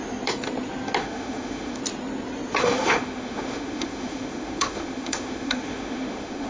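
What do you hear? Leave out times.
Cutters snipping the excess leads off freshly soldered resistors on a circuit board: about a dozen sharp clicks at irregular intervals, over a steady low hum.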